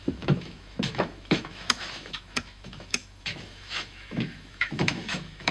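Lift control buttons being pressed over and over: about a dozen quiet, sharp clicks at uneven intervals. The stalled, powerless lift does not respond.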